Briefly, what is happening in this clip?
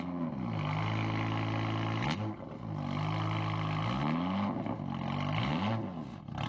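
BMW M4 F82's S55 twin-turbo straight-six, with an Active Autowerke equal-length exhaust, on a cold start.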